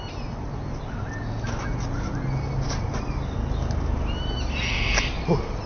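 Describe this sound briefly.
Outdoor ambience of birds calling now and then, short chirps scattered throughout.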